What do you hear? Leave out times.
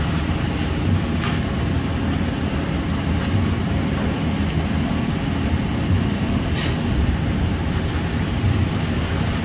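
A heavy engine running steadily.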